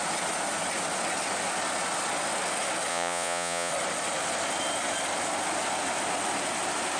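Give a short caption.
Crown Sumo rice combine harvester running steadily while cutting and threshing rice: its engine and harvesting mechanism make an even, unbroken mechanical noise.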